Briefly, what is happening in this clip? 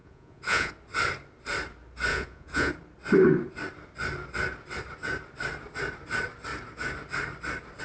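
Kapalbhati pranayama: short, forceful exhalations puffed out through the nose.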